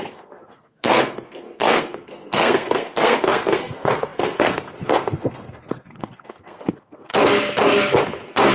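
CZ SP-01 pistol firing a string of sharp shots in quick succession, mostly in pairs. There is a short pause about six seconds in, then a faster burst of shots near the end.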